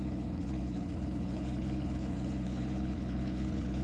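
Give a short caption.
Drag motorcycle engine idling steadily with a few light blips of the throttle.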